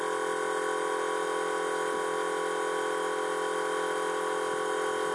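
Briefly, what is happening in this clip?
Electric air-ride suspension compressor running steadily with a constant whine, charging the air tank and bags toward the most pressure it can reach, about 50 psi.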